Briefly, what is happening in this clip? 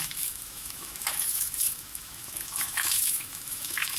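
A bare hand squeezing and mixing soft margarine, oil, egg and powdered sugar in a glass bowl.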